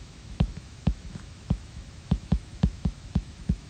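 Stylus tapping on a tablet screen during handwriting: short, irregular dull taps, two or three a second.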